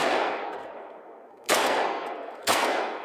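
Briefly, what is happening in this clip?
Semi-automatic pistol firing three shots.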